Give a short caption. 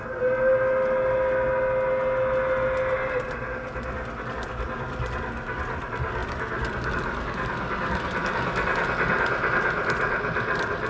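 O gauge Lionel Southern Pacific Consolidation model steam locomotive.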